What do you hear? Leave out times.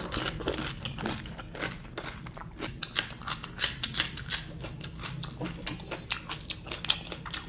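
A person biting into and chewing pani puri, the crisp fried puri shells crunching and cracking between the teeth, with several louder crunches spaced throughout.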